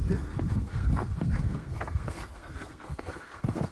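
Footsteps walking through snow, about two steps a second, over a low rumble of wind on the microphone; the steps get quieter after the middle.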